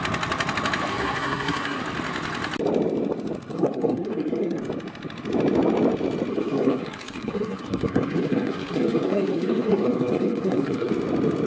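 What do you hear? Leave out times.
Single-cylinder diesel engines of two-wheel walking tractors (Kubota power tillers) running under load while hauling rice-laden trailers through deep mud.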